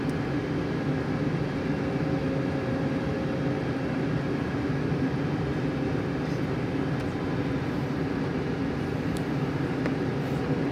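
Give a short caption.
Steady cabin noise inside a Boeing 747-8 airliner on approach: the drone of its engines and the rush of air past the fuselage, with a few steady hum tones over the noise.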